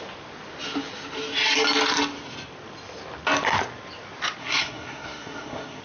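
Metal clanking and clattering as a WWII German steel gas mask canister and its parts are handled. A ringing clank comes about one and a half seconds in, a sharper clatter a little later, then a few light clicks.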